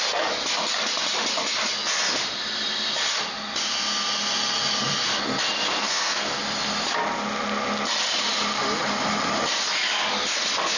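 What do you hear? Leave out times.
Automatic bag packing machine running: a dense clatter of knocks from its moving parts over a steady hum, with repeated bursts of hiss.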